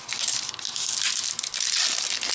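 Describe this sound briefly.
A trading-card pack's wrapper being torn open and crumpled by hand: a long run of crinkling and tearing with many sharp crackles.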